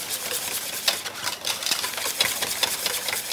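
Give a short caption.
Wire balloon whisk beating eggs and oil in a stainless steel bowl, its wires clicking rapidly and steadily against the metal.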